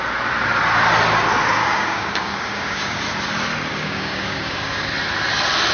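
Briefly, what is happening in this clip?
Road traffic: a motor vehicle engine running with a steady low hum, with swells of traffic noise as vehicles pass.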